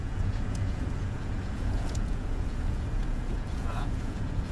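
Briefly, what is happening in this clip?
Car in motion heard from inside the cabin: a steady low rumble of road and engine noise.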